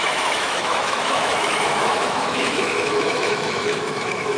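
OO gauge model train rolling along its track, its wheels on the rails giving a steady noise that slowly fades as the train draws away.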